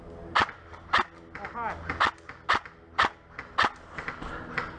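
Airsoft rifle firing single shots, about eight sharp snaps roughly half a second apart.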